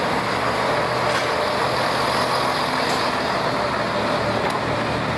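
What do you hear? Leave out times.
Heritage first-generation diesel multiple unit moving past along the platform, its underfloor diesel engines running steadily with a low hum, with a few faint clicks from the running gear.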